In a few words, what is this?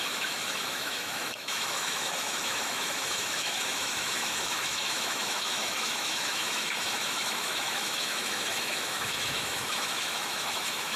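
trickling water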